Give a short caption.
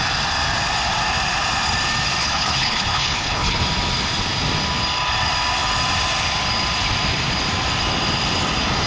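Zip line trolley's pulleys running fast along the cable: a loud, steady whine of several tones over wind rushing on the microphone.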